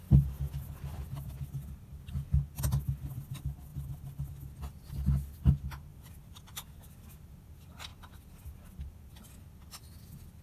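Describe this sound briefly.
Screwdriver working the float bowl screws of a Mikuni BS34 carburettor.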